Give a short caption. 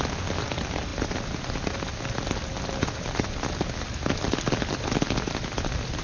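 Heavy rain falling on an umbrella: a steady, dense patter of many drops.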